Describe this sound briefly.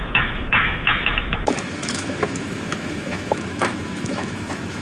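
Small clicks and knocks from the plastic and metal parts of an old stereo radio being handled during disassembly.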